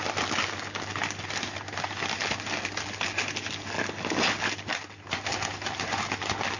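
Clear plastic packaging bag crinkling irregularly as fingers handle it and work at its taped opening, with the sharpest rustle about four seconds in.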